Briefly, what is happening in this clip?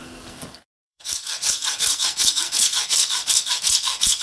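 Hand hacksaw cutting a thin metal sheet clamped in a bench vice, in long runs of steady back-and-forth strokes. Through the longer run the sheet rings with a tone that slowly falls in pitch.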